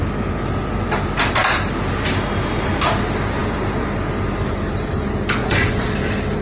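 Steady low hum of room tone, broken by two brief knocks, about one and a half seconds in and again near the end.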